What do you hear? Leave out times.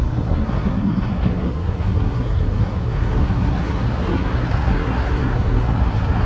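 Car pulling away from a standstill.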